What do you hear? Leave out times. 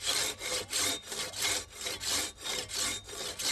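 Silky folding pruning saw cutting through a small wooden branch in quick, regular back-and-forth strokes.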